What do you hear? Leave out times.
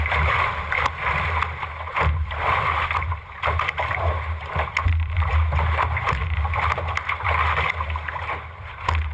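Rushing hiss of water and spray streaming past the hull of an RS600 sailing dinghy sailing fast through choppy waves, with a steady low rumble of wind on the deck-mounted microphone and frequent sharp slaps of spray and chop against the hull.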